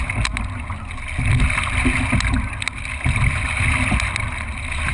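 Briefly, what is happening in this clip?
Racing single scull under way: a steady rush of water and wind along the hull.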